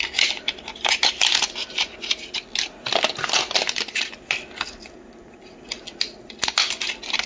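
Hands handling a lipstick and its small cardboard box: short spells of rustling and scraping packaging, with scattered clicks and one sharp click near the end.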